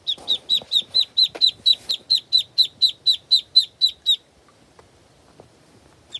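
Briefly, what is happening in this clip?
Duckling peeping loudly.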